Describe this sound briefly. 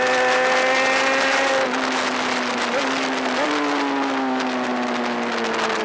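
BMW S1000RR superbike's inline-four engine running hard around a circuit. Its pitch climbs and falls in long sweeps.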